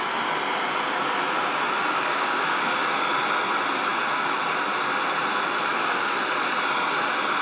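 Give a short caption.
MAP gas torch burning with a steady hiss, its flame heating a tube to melt solder into a brush-stem joint.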